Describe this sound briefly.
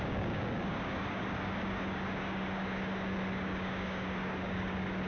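A model airplane's motor and propeller, picked up by the onboard camera, give a steady hum that steps slightly down and up in pitch several times with the throttle. Loud wind rush runs under it.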